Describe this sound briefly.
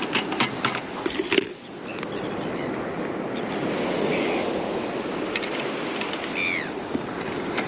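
Steady rushing noise of wind and breaking surf, with scattered short knocks and splashes of hands working in a bucket of water.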